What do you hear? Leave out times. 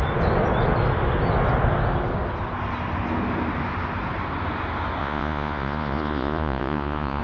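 Jet airliner noise from CFM56-powered Airbus A320-family jets: a steady rushing rumble as an A320 lands and rolls out.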